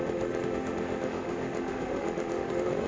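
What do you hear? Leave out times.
Small 50cc scooter engine, stock and cold after weeks unused, idling steadily.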